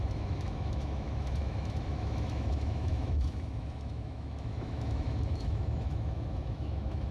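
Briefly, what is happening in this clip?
Steady low road and engine rumble heard from inside a moving vehicle in traffic.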